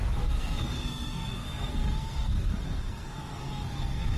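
Small toy RC helicopter's rotor motors whining, the pitch wavering up and down as the throttle changes. Wind buffets the microphone with a low rumble.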